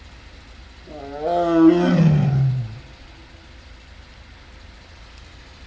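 Amur tiger giving one loud roar lasting about two seconds, falling in pitch toward the end. A steady low rumble runs underneath.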